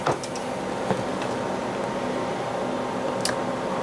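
AC power regenerator humming steadily with a faint hiss while it works hard under injected white noise. One sharp click about a quarter second in.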